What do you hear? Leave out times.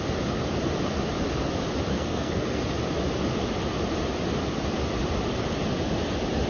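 Rushing water of a small waterfall pouring over rocks into a stream pool.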